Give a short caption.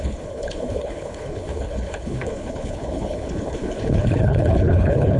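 Muffled underwater ambience heard through a dive camera's housing: a steady low rumble, with the hiss and gurgle of a scuba regulator's exhaled bubbles breaking in several times.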